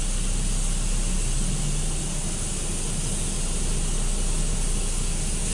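Water spraying from a Belanger FreeStyler tunnel car wash's nozzles, a steady hiss that cuts off suddenly near the end, over a steady low hum.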